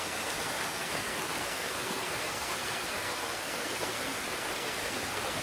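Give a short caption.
Steady rush of running water, an even hiss that holds at one level throughout.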